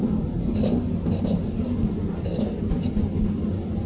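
Stylus writing on a tablet screen: faint scattered taps and short scratches of the tip on the glass.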